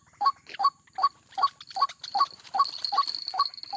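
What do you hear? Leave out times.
White-breasted waterhen calling.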